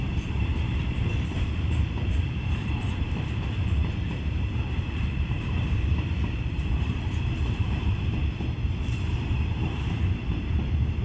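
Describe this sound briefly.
Freight train of urea wagons rolling past close by: a loud, steady rumble of wheels on rail with no let-up, with a thin, steady high-pitched wheel squeal running over it.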